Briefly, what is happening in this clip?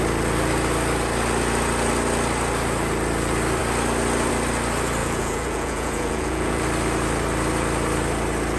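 Woodland Mills HM126 portable bandsaw mill's Kohler engine running while the blade is fed through a live oak cant, its note shifting as the cut loads it.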